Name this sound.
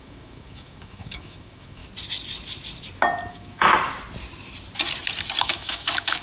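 whisk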